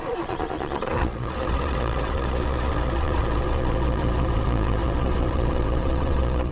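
Ford 7.3 L PowerStroke turbo-diesel V8, fitted with a 4-inch exhaust, cranking for about a second and firing, then running steadily: the engine starts. The sound eases slightly near the end.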